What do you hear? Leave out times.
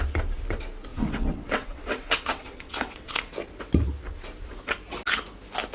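Close-miked eating by hand: chewing, and fingers mixing rice and curry on a plate, heard as many short, irregular clicks and smacks.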